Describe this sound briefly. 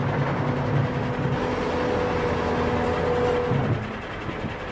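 Heavy diesel machinery running, with a steady whine that swells and fades.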